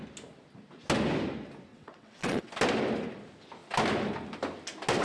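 A door being forced with heavy blows, most likely a police battering ram: loud impacts about every second and a quarter, one of them doubled, each ringing on in the stairwell.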